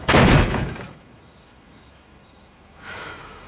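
A door slamming shut about half a second in, the loudest sound here. About three seconds in comes a soft breath or sigh.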